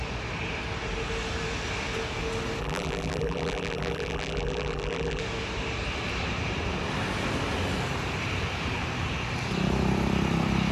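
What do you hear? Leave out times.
A Boeing 787-9's jet engines running at taxi power as it taxis and lines up on the runway, mixed with nearby road traffic.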